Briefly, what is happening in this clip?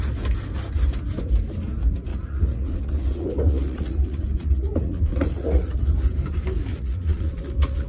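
Quick, repeated scraping and rubbing strokes on a washing machine's rusty steel frame as the rust is scrubbed off by hand.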